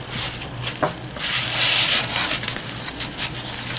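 Paper and card rustling and sliding as the tag and coffee-dyed pages of a handmade journal are handled, with a few light taps; the rustle is loudest in the middle.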